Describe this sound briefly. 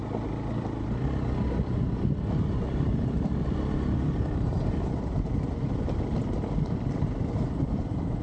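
Hero Xpulse 200's single-cylinder engine running as the motorcycle is ridden off-road over rough, rocky ground.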